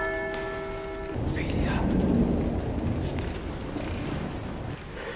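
A single church bell strike rings out at the start and is cut off abruptly after about a second and a half. A low rumble follows for most of the rest.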